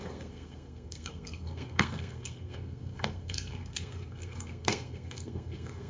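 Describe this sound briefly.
Close-miked eating of a forkful of dressed salad: wet chewing and mouth clicks, with sharp ticks from a metal fork against a plastic takeout container, over a steady low hum.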